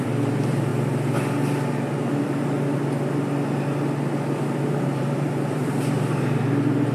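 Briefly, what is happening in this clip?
Steady low mechanical hum of machinery running in the room, with a faint tone that fades in and out and a few light ticks.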